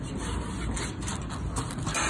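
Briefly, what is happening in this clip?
Small metallic clicks and scraping from the parts of a door lock body being handled and turned, over a steady low rumble.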